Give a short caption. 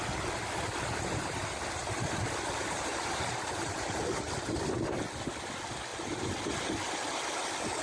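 Small creek waterfall: shallow water spilling over flat rock ledges into a pool, a steady rushing and gurgling.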